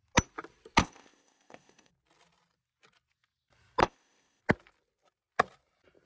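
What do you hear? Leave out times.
A hammer striking and splitting lumps of limestone on a wooden board, about seven sharp irregular blows with gritty crumbling and scraping between the first few: the stone is being broken into small pieces for burning into lime.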